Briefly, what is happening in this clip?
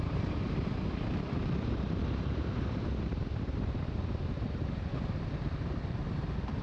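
Wind buffeting the microphone of a motorcycle on the move, over the Yamaha Tracer 7's 689 cc parallel-twin engine running under way.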